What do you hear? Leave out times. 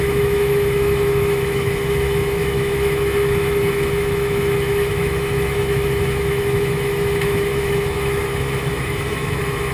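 Mercury 175 hp two-stroke XR2 engine driving a Mercury Sport Jet pump, running steadily at speed with the boat on plane, a steady pitched drone over a low rumble.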